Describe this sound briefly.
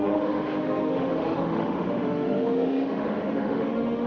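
Vintage racing motorcycles on a road course at full throttle, several engines at once, each pitch climbing and falling back again and again as the riders run up through the gears.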